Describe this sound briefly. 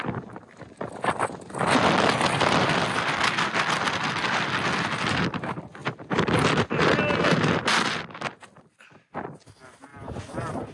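Strong wind buffeting the microphone in loud gusts.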